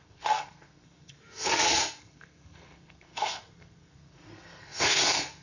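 Coffee being slurped hard from a cupping spoon to spray it across the palate for tasting: two loud, hissy slurps about three seconds apart, with shorter, quieter bursts between them.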